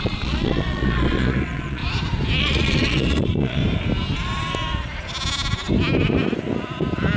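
A flock of sheep bleating, with several separate calls from different animals over a low background noise.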